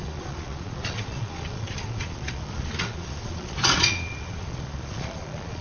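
Light clicks, then one louder clink of dishes or utensils about three and a half seconds in with a brief metallic ring, over a steady low hum.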